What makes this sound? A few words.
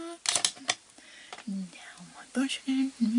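voice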